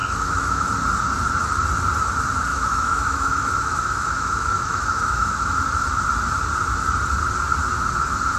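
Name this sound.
cicadas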